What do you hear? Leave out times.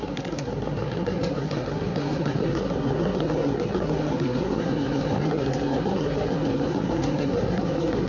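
Supercharged 2019 Ford Mustang GT's 5.0 V8 idling through its stock exhaust.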